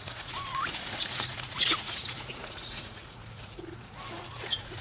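Young macaques squealing in short, high-pitched, gliding cries while they wrestle, with dry leaf litter rustling under them. The cries come in a quick cluster between about one and three seconds in, with one more near the end.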